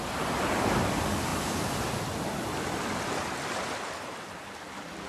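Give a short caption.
Sea water rushing and splashing, mixed with wind on the microphone.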